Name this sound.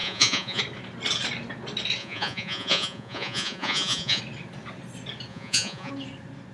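rhythm sticks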